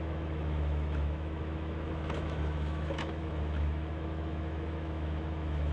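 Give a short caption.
Kubota excavator's diesel engine running steadily at idle.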